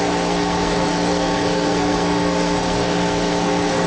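Steady electrical hum of several tones over faint hiss, with a faint click at the very start.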